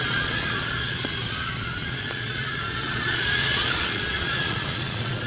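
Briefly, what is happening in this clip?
Blade Inductrix Switch micro quadcopter flying, its four small ducted fans making a high whine whose several pitches waver up and down with throttle.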